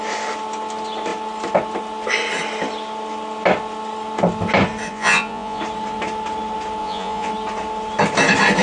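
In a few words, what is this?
metal tools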